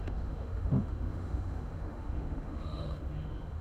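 Wind rumbling on the microphone on an open hilltop, with a short high chirp, most likely a bird, about three seconds in.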